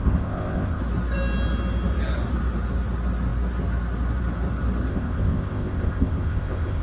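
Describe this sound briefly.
1993 ABB N5 electric railcar running along the line: a steady, loud rumble of motors and wheels on the rails.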